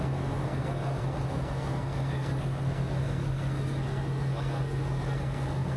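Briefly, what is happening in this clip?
Light aircraft's propeller engine running steadily at cruise, heard from inside the cockpit as an even low hum over dense engine and airflow noise.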